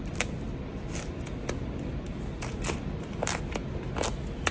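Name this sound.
paper wrap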